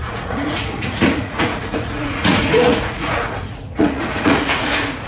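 A felt-tip marker rubbing and scratching on paper as a spiral is coloured in, with several short, louder strokes.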